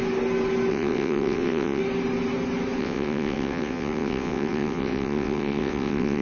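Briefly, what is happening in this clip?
LG front-loading washing machine in its spin cycle: a steady motor and drum whine that rises slowly in pitch. This is the normal spin-cycle sound of this machine.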